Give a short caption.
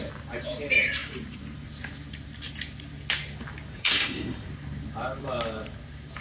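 Present being gift-wrapped by hand with paper, scissors and sticky tape: a series of sharp snips and clicks.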